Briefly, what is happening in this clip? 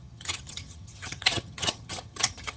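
A deck of round cards being shuffled by hand: a run of quick, irregular clicks of card against card.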